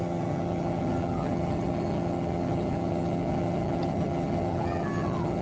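Steady electric hum of aquarium equipment, such as an air pump or filter motor, unchanging throughout. Faint high falling squeaks are heard about half a second in and again around four and a half seconds in.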